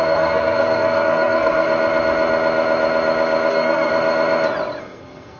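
Homemade mini locomotive's motor running with a steady, even-pitched drone. It cuts off about four seconds in, and a single sharp click follows about a second later.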